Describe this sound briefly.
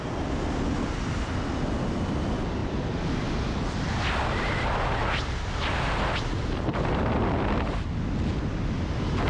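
Freefall wind blasting across a skydiver's camera microphone.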